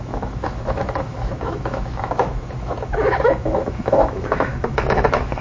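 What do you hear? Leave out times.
Plastic grille garnish being handled and slid into place against the plastic grille bar: light scraping, rubbing and small clicks of plastic on plastic.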